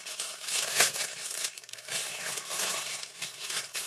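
Clear plastic packaging crinkling and crackling in the hands as it is pulled open, in irregular bursts, loudest about a second in.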